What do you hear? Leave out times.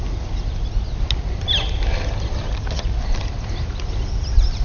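Outdoor creek-bank ambience: a low wind rumble on the microphone, a few light clicks from handling a spinning rod and reel, and small birds chirping faintly in short bursts.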